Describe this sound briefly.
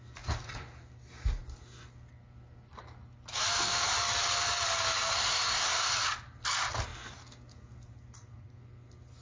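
Cordless electric screwdriver driving small screws into a laptop's plastic chassis.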